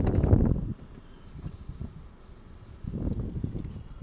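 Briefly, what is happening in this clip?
Rumbling handling noise as a camera is moved about and its microphone rubbed, in four bursts separated by quieter stretches.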